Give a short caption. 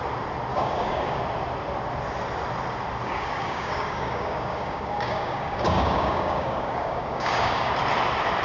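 Ice hockey skate blades scraping and carving on rink ice.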